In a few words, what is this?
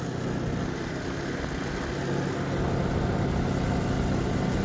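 ATV engine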